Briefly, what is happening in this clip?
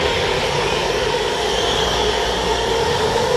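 Electric go-kart's motor whining as it drives, the pitch drifting up and down with speed, over a low rumble of tyres on concrete.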